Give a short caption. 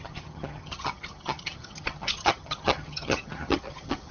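Close-miked eating sounds: chewing and mouth smacks with many small, sharp clicks, as rice and spicy chicken feet are eaten.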